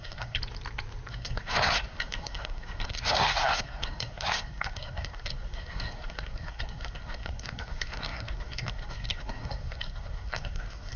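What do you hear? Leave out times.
A person chewing and crunching food close to the microphone.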